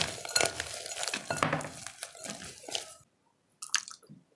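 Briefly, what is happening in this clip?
A block of red-dyed homemade gym chalk being crushed by hand: a dense run of crumbling crunches and crackles.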